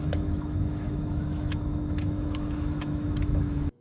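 A boat motor runs steadily with a constant hum and low rumble, with a few sharp clicks scattered through it. All of it cuts off suddenly just before the end.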